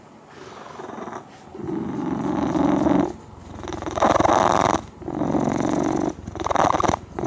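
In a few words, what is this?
cat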